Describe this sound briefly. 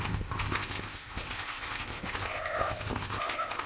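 Downhill mountain bike ridden fast down a dirt trail, heard from a helmet-mounted action camera: wind buffeting the microphone, tyres rolling over dirt and roots, and the bike's frame and chain rattling with sharp knocks.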